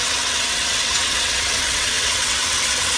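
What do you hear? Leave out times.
Pork ribs and chopped onion sizzling steadily in the hot inner pot of an Instant Pot on its high sauté setting.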